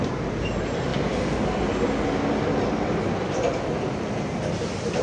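Scania double-decker bus pulling in close by and coming to a stop, its diesel engine running under a steady mechanical rumble.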